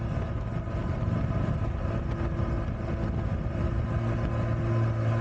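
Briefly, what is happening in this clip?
MotoJet mini jet boat's engine running steadily as the boat travels down the river, a constant drone with a couple of brief dips.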